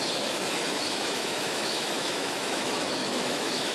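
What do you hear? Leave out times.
Steady machine and air noise of a rotary milking parlour.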